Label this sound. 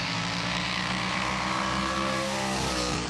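race car engine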